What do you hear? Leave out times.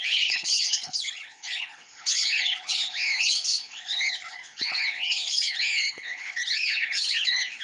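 Caged aviary birds, cockatiels among them, chattering and squawking without a break in many overlapping short chirps and calls.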